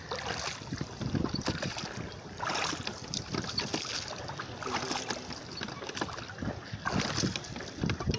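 Lake water splashing and lapping against the side of a small boat under way, with irregular splashes about once a second over a steady wash, and wind on the microphone.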